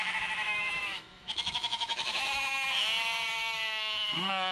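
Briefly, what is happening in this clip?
A flock of Shetland sheep bleating, many wavering calls overlapping almost without a break.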